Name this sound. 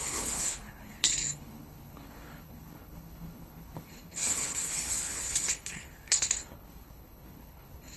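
spray can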